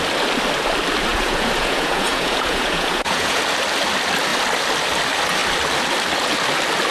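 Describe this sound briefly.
Shallow stream rushing over rocks: a steady, even rush of water.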